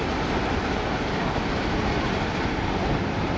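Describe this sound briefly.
Steam-hauled train of passenger cars and a caboose rolling past on the rails, a steady rumble and clatter of wheels on track, with a few faint brief squeals from the wheels.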